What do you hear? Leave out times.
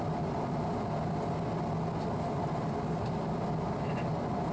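Steady cabin noise of a Boeing 777-300ER in cruise: an even roar of airflow and GE90 engine drone heard from inside the cabin, with a steady low hum and a steady higher hum under it.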